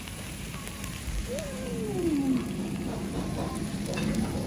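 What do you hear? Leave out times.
Food sizzling on a hot plate.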